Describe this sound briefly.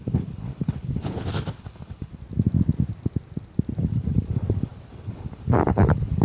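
Irregular clicks and knocks of plastic Lego pieces and track being handled on a rug, over low rumbling handling noise on the microphone.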